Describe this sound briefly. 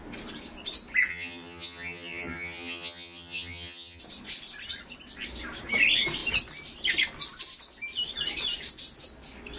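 Mixed cage birds (budgerigars, crossbills and a white-winged grosbeak) chirping and twittering in a continuous stream of short high calls, with a few scattered clicks.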